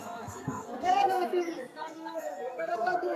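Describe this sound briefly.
Several people talking at once, loud overlapping voices of chatter.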